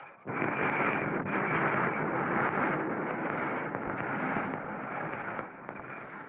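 Wooden roller coaster train rumbling and clattering along its track, setting in suddenly about half a second in and easing off near the end.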